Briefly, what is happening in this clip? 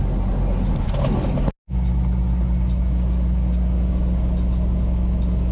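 Semi truck's diesel engine running with a steady low drone, heard from inside the cab along with road noise.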